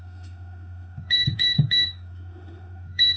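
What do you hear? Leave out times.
Tower 5-in-1 air fryer's touch control panel beeping as its buttons are pressed to set the temperature and timer. There is a single short beep.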